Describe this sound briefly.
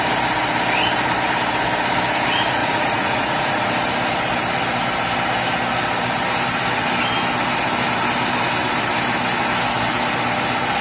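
Steady hum and hiss of the CNC plasma cutting table's equipment running, with a faint high whine and a few faint, short rising chirps now and then.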